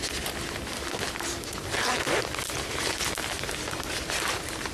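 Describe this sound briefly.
Small kindling campfire crackling, with sharp pops scattered throughout.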